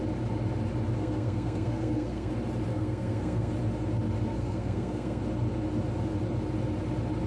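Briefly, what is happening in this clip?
Wood lathe running steadily, its motor and drive humming as it spins an acrylic resin pen blank on a mandrel.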